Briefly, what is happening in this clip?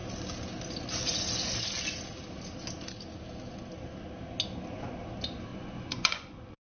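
Eggplant pieces sizzling in hot oil in a stainless steel wok.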